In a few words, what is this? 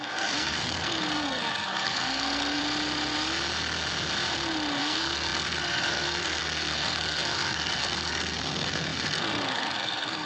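RC plane motor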